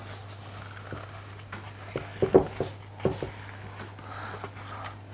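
Hands breaking and crumbling digestive biscuits and soft cake into a glass dish: faint crumbly rustling with a few sharper snaps between about two and three and a half seconds in.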